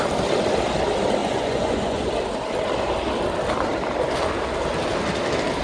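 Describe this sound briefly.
Aster JNR C57 live-steam model steam locomotive and its coaches running along the track, with a steady rolling sound of wheels on rail.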